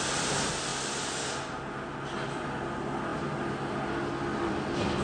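CNC machining centre running in a machine shop: a steady mechanical hum with a hiss that starts at once and stops about one and a half seconds in, and another brief hiss near the end.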